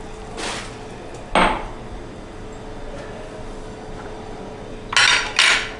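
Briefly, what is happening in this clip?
Glass and bowl clinking and knocking against each other and the worktop as lukewarm water is handled: a few sharp knocks.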